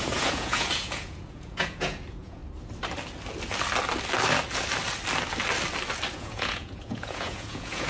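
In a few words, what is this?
plastic wrap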